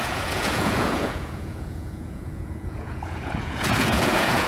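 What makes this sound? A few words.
waves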